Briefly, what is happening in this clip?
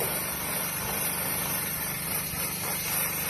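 Pressure washer running, its jet of water spraying onto rubber car floor mats on wet concrete: a steady hiss of spray over a machine hum.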